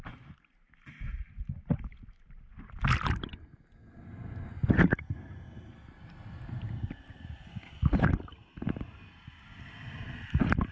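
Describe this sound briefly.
Water sloshing and gurgling against a spearfisher's camera as he swims at the surface and underwater, with many sharp knocks and splashes throughout.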